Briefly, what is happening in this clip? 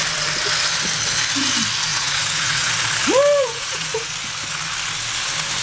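Electric model train running around its track: a steady whirring hiss with a low hum underneath.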